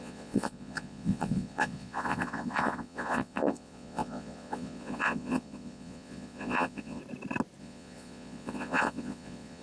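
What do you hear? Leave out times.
Pen writing on paper: short bursts of scratching strokes as words are written, with brief pauses between words.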